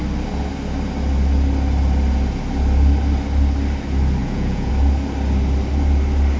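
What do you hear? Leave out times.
Porsche Boxster GTS engine idling and running at low revs as the car creeps into a parking space, echoing in an underground car park.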